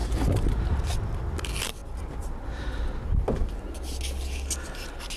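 Handling noise of a handheld camera being carried around: scattered clicks and scuffs, the sharpest about one and a half seconds in, over a steady low rumble.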